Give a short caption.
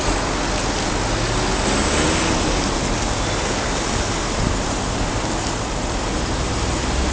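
Steady city road-traffic noise, a continuous rush of vehicles on a multi-lane road, swelling slightly a couple of times as vehicles pass.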